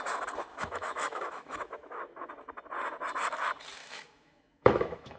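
Hands rubbing and scraping on a foam microphone windscreen fitted to a BM-800 condenser mic, a rustling scratch with many small clicks. It stops near the end, and a single sharp knock follows.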